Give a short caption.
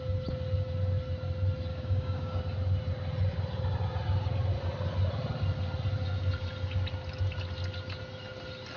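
A 12-volt DC submersible water pump running with a steady hum, pushing water up a hose.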